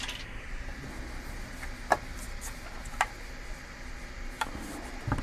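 A few light, sharp clicks and taps of a white plastic alarm clock being handled, picked up from the table and turned over in the hands.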